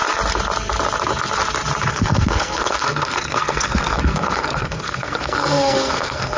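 Stiff printed faux-leather bag being turned right side out by hand: irregular crinkling and rustling of the material, with scattered soft knocks.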